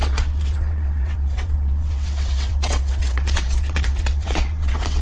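Paper dollar bills and clear plastic binder pockets rustling, with a few soft clicks, as bills are slid into a cash-binder envelope and the binder pages are turned, over a steady low hum.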